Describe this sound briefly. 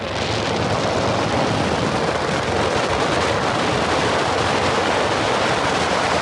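Steady rushing wind noise that swells and dips.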